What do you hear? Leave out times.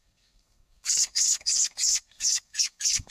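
Austral thrush (zorzal) calling.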